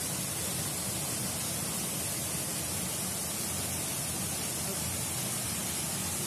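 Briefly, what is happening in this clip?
Steady, even rush of flowing water, without pauses or changes.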